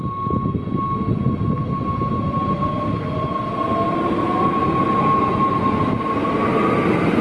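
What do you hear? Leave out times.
NS Sprinter Lighttrain (SLT) electric multiple unit passing at close range: wheels rumbling on the rails, with an electric traction whine that rises in pitch.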